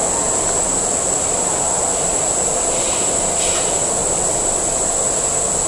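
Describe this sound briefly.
Steady high-pitched insect drone from the street trees over the even hum of a busy pedestrian street.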